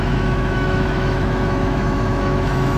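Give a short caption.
Skid steer's engine running steadily under load as the machine is driven and its bucket worked, heard from inside the operator's cage.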